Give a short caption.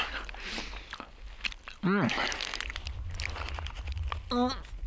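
A man groaning and grunting without words while biting and chewing a Clif bar frozen hard as ice, with crunching bites.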